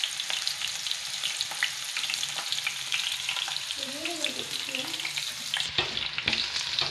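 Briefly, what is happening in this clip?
Sliced onion and whole dried red chillies sizzling and crackling in hot oil in an aluminium kadhai, with a spoon stirring them at times. The onion is being fried to golden brown for the tempering (tadka) of kadhi.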